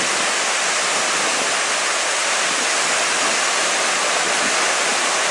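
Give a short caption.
Waterfall pouring into a churning plunge pool: a steady, full rushing of water.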